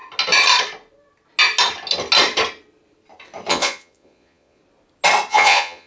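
Ceramic plates and bowls in a dishwasher rack clinking and clattering against one another as they are handled, in about four short bursts with brief pauses between them.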